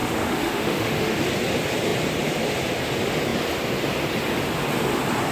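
Floodwater in a swollen muddy river rushing and churning past a concrete wall: a steady, unbroken rushing noise.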